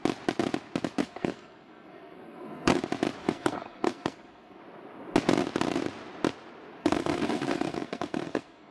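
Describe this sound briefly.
Aerial fireworks display: shells bursting in rapid volleys of sharp bangs, packed close together, with a couple of brief lulls between salvos.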